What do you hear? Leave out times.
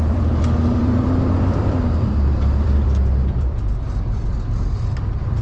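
Delivery step van heard from inside its cab: a few clicks and knocks.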